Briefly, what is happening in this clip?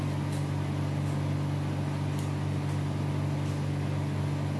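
Steady, unchanging mechanical hum of a wall-mounted cooling unit, its fan and motor running continuously.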